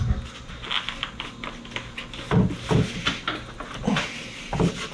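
Hard plastic clicking and tapping as a blower tube is pushed and twisted onto a Worx WG520 electric leaf blower's outlet: scattered light clicks, a few half a second in short clusters.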